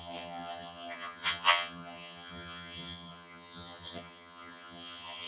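Computer mouse button clicks over near-silent room tone: a sharp pair of clicks about a second in, and a fainter pair about three and a half seconds in.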